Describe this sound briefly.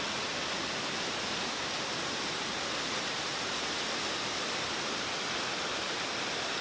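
Ladder Creek's whitewater rushing fast over rocks: a steady, loud wash of falling water that does not let up.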